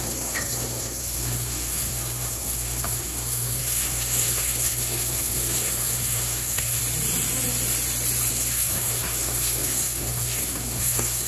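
Pork belly, squid and shrimp sizzling steadily on a hot steel tabletop grill tray, over a steady low hum, with a few light clicks of metal tongs and scissors on the tray.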